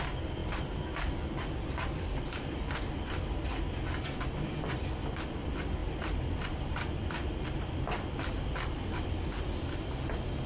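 Chef's knife chopping salted garlic on a plastic cutting board: a steady run of quick taps, about three or four a second, with a couple of harder strikes near the end.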